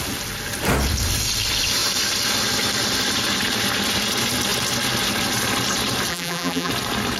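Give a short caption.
Water pouring in a steady stream into a hot wok of fried vegetables.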